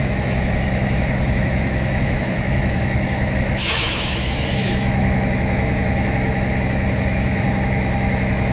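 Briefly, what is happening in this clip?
Heavy truck's diesel engine running steadily.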